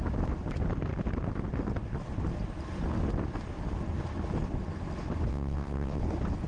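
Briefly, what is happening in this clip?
Wind buffeting the microphone of a camera riding on a road bike at speed, over a steady low rumble.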